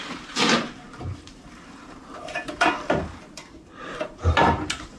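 Handling noise from an old multi-gang light switch assembly and its cables being moved by gloved hands: a few short rustles and knocks.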